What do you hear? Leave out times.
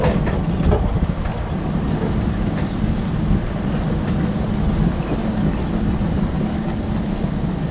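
Four-wheel-drive vehicle driving a dirt trail.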